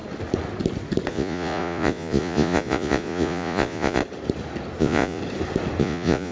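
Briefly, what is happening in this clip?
Fireworks firing in quick succession from a consumer cake.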